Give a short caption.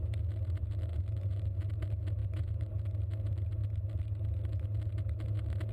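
Steady low rumble of wind buffeting and road vibration picked up by a handlebar-mounted GoPro on a bicycle moving along a wet road.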